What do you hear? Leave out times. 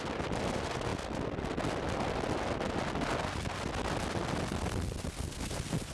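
Wind rushing over a helmet-mounted camera's microphone on a moving motorcycle, with road and engine noise underneath.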